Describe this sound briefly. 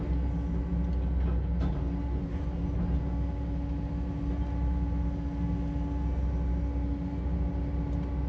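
SANY SY80U mini excavator's diesel engine running steadily as the machine works.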